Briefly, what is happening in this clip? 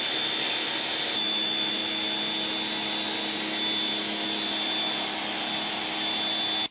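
Pressure washer running steadily, its water jet hissing onto a pebble-stone floor.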